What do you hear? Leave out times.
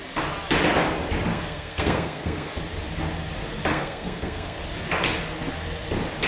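3 lb combat robots, an egg-beater drum spinner and a big-wheeled vertical spinner, knocking into each other.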